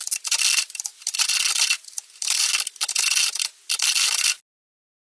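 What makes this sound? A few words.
typewriter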